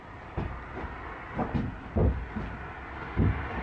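A series of scattered knocks and bumps, about half a dozen, with the loudest about two seconds in, over a faint steady background.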